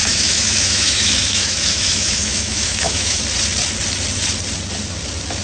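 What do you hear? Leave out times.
Cubed liver sizzling steadily in hot oil in a nonstick frying pan, stirred with a silicone spatula, with a few faint clicks through the sizzle.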